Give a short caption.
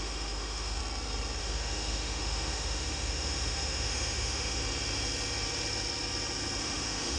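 Kubota B2601 compact tractor's three-cylinder diesel engine running with the mid-PTO-driven front snowblower turning, a steady mechanical clatter.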